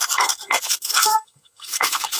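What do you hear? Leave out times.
Stone pestle grinding and scraping a wet spice paste of chilli, shallot, garlic, turmeric and ginger against a flat stone mortar (cobek), in quick, repeated scraping strokes.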